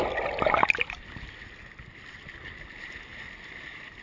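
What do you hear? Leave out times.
Surf in a stormy sea heard through a GoPro's waterproof housing held in the shallows.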